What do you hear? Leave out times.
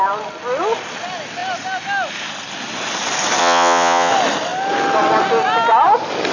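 Several raised, high-pitched voices shouting and cheering over one another.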